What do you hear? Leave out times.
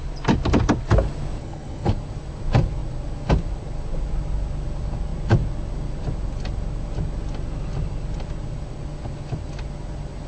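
The Mazda 5's 2.5-litre four-cylinder engine idling steadily, heard from inside the cabin.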